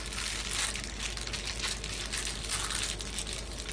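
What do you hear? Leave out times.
Reflectix foil bubble insulation crinkling and crackling as it is pressed and smoothed into an RV window frame by hand.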